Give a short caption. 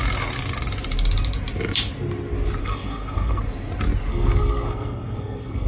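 Japanese-made Daiwa spinning reel being cranked by hand.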